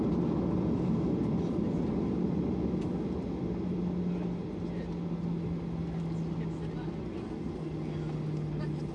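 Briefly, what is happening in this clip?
Cabin noise inside a Ryanair Boeing 737 taxiing.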